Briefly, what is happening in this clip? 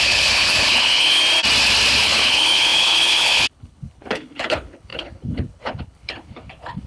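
A brief metallic ring.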